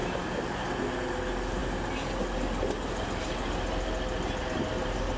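TransPennine Express Class 185 diesel multiple unit passing close by, its underfloor Cummins QSK19 diesel engines running under the rumble of wheels on rail. The noise is loud and steady throughout.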